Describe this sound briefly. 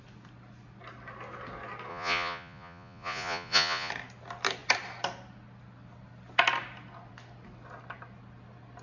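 A small ball running down a wooden roller coaster's zig-zag ramps on a timed run.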